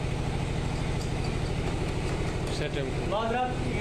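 Peter-type single-cylinder diesel engine running steadily, driving a dynamo that powers a stick-welding plant, with a low, even, pulsing hum.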